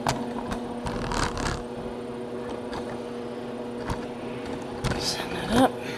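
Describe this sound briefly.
A steady low machine hum runs throughout.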